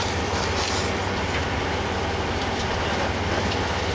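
Steady drone of a Boeing 747's cabin ventilation and engine noise, heard from inside the cabin. A few light paper rustles come from the menu being handled.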